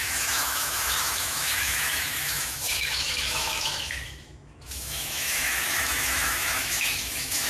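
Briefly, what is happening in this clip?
Running water splashing on a foam vacuum-cleaner filter as it is rinsed and squeezed by hand.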